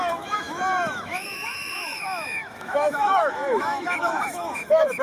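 Shouting voices of players, coaches and spectators at a youth football game, with a referee's whistle blown once, a steady held tone of about a second, some one and a half seconds in.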